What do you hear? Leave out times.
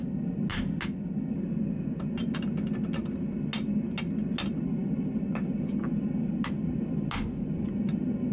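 Hand hammer striking the top die of a blacksmithing guillotine, driving the die into a glowing hot steel bar: a dozen or so sharp, irregularly spaced blows, some heavy and some light taps, over a steady low hum.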